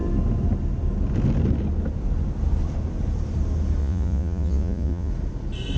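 Car interior noise while driving on a wet road: a steady low rumble of engine and tyres with road hiss. A windscreen wiper makes a brief swish across the glass near the end.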